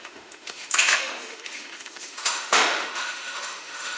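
A child's kick scooter clattering and scraping on a wooden floor: sharp rattles about a second in, again around two and a half seconds in, and at the end.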